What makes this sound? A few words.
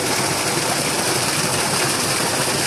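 gushing water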